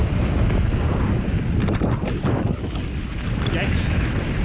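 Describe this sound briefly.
Wind buffeting the microphone of a camera on a mountain bike riding fast downhill, over a steady rumble of knobby tyres rolling on dry dirt and gravel, with scattered clicks and rattles from the bike over bumps.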